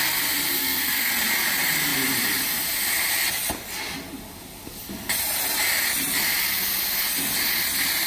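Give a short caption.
63-amp air plasma torch of a CNC gantry plasma cutter cutting sheet metal: a loud, steady hiss of the arc.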